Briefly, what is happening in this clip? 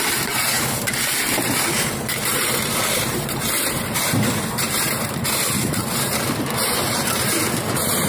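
Steel shovel digging into a pile of crushed stone and tipping it into a metal wheelbarrow.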